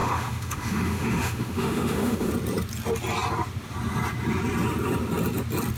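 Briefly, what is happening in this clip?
A KA-BAR Becker BK2 knife blade shaving thin curls off a wooden stick to make a feather stick.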